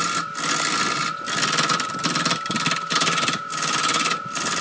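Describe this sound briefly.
Wood lathe turning a wooden bowl blank while a hand-held turning tool cuts into it: a loud scraping, rasping cut of steel on wood that keeps breaking off for an instant and coming back, over the lathe's steady high-pitched motor whine.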